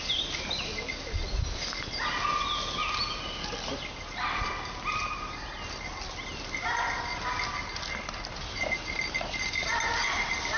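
A hound on a scent trail giving repeated drawn-out whining cries, each about half a second to a second long, five or six of them with short gaps, coming closer together near the end. A few short high bird chirps near the start.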